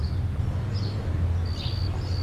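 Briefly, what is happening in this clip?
Outdoor ambience: a high, thin insect trill in short repeated pulses.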